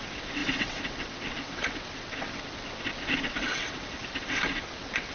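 Child car seat being handled and shifted on a car's back seat: faint rustling and scraping, with three sharp clicks, one about one and a half seconds in and two close together near the end.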